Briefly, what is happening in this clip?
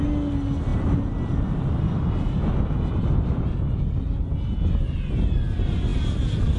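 E-flite Extra 300 3D electric RC plane flying, its motor and propeller whining and rising and falling in pitch, under a heavy low rumble of wind on the microphone.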